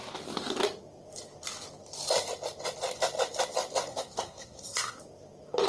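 A clear plastic tub of fried shallots handled and shaken over a bowl of noodles: plastic rustles, then a quick run of rattling taps, about eight a second, for some two seconds, and a few more rustles near the end.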